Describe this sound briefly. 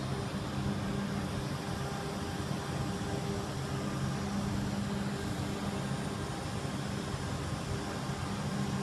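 A 4-axis CNC router running as its spindle head swings and tilts over a curved panel.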